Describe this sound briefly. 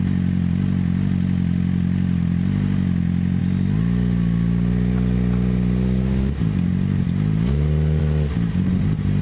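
Suzuki GSX sport motorcycle's engine, running at a low, steady note while rolling slowly in traffic, with a few throttle changes.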